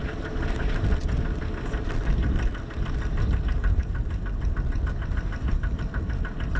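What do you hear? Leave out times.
Kubota ZT155 single-cylinder diesel engine on a two-wheel walking tractor, chugging steadily with a fast even beat of firing strokes as it pulls a loaded trailer through mud.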